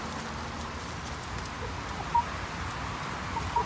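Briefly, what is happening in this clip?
Hens clucking softly as they forage.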